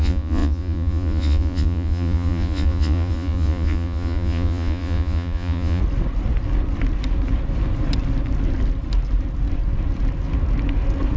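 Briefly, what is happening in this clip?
Wind buffeting the microphone as a mountain bike rolls fast on knobby tyres over a dirt and gravel track, with frequent sharp ticks and rattles from the bike and loose stones.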